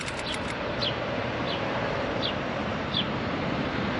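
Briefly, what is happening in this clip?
Mercedes-Benz Citaro city bus driving past, its engine and tyre noise swelling to a steady rush.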